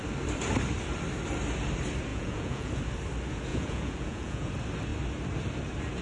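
New York City subway train running along elevated track, heard from inside the car: a steady rumble of wheels on rail, with a couple of clicks about a second apart near the start.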